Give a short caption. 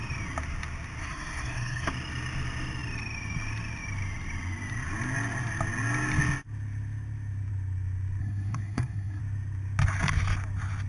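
Snowmobile engine running, its pitch repeatedly rising and falling as the throttle is worked through deep powder.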